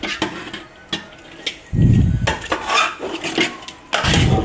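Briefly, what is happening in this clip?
Chicken pieces being stirred into thick masala in an aluminium pot.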